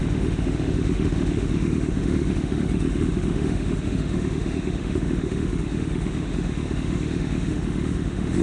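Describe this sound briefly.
Motorcycle engine idling steadily.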